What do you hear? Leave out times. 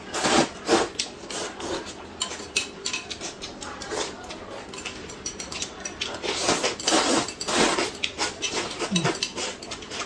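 Noodles being slurped and eaten, with chopsticks clicking and scraping against bowls; a run of short wet slurps and clicks.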